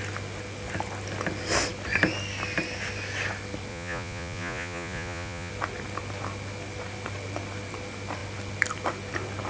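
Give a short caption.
Close-up eating sounds of a person chewing mouthfuls of rice and shahi paneer eaten by hand.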